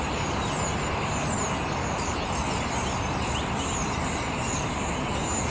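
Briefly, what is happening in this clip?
A large flock of songbirds calling all at once: a dense, continuous chatter of short high chirps over a steady rushing background noise.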